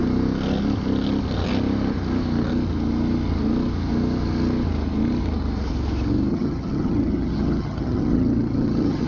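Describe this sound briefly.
Can-Am Renegade 1000 XXC ATV's V-twin engine running while riding a trail, its pitch rising and falling with the throttle.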